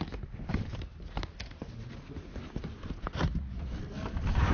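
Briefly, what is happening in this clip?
Footsteps with scattered clicks and knocks, like handling noise from a hand-held camera, over a low rumble of station ambience.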